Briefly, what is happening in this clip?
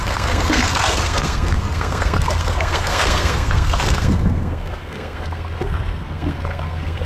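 Wind rumbling on the microphone over shallow sea water lapping and splashing around rocks.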